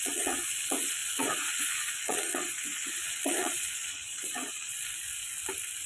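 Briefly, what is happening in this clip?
Sliced chillies, shallots and garlic sizzling in hot oil in a non-stick wok, stirred with a spatula that scrapes and knocks against the pan repeatedly over the steady sizzle.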